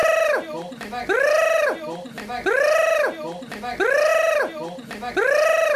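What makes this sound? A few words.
human voice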